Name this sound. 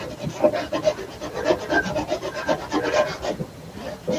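paintbrush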